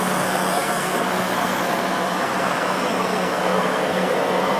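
Laser cutter running: a steady rushing fan noise with a low hum, and a faint high whine that stops about a second in.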